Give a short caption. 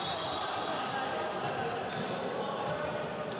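Basketball being dribbled on a hardwood gym floor during a game, with players' voices calling out indistinctly, all echoing in a large gymnasium.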